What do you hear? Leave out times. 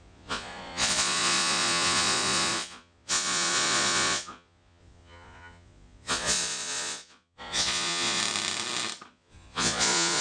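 Wire-feed welder welding steel-tube chassis cross members in short runs.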